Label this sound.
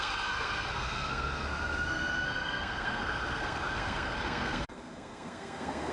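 siren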